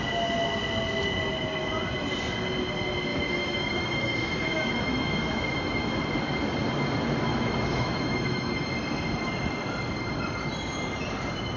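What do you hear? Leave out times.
JR East Utsunomiya Line 15-car electric train pulling into the platform and braking to a stop.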